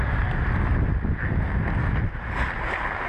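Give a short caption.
Wind rushing over a body-worn action camera's microphone as an ice hockey player skates fast, mixed with the scrape of skate blades on the ice.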